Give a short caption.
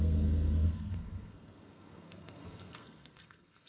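Cold start of a stock Ford F-150's 5.0-litre V8 through a Flowmaster 44 single-inlet, dual-tailpipe muffler. After a few light clicks.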